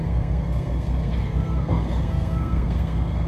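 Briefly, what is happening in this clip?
Heavy diesel demolition excavators running steadily, a continuous low engine drone.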